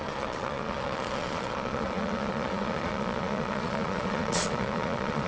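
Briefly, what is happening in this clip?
Diesel engines of loaded Iveco Trakker dump trucks running as the trucks creep onto the bridge for a load test, with a few short air-brake hisses.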